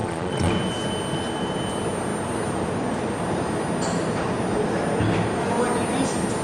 Grote Markt, Den Haag - trams in de tramtunnel